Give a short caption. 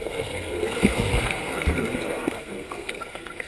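Muffled underwater sound in a swimming pool: water sloshing and gurgling with irregular low thumps and clicks as swimmers move through the water nearby.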